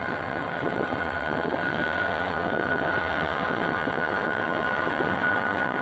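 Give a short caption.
GM GT22CW-2 diesel-electric locomotive pulling a passenger train away from the station, its engine working hard and growing louder as it passes close by, with the wheels knocking over the rails as the coaches follow. A steady high-pitched tone sounds over it.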